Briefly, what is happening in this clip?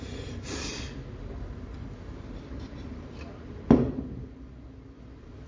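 Workshop handling of metal engine parts.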